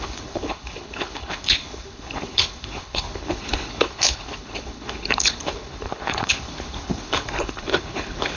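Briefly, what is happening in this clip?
Close-miked chewing and crunching of rice and fried food eaten by hand, with many irregular sharp crunches throughout.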